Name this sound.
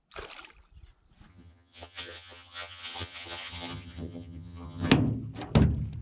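fish splashing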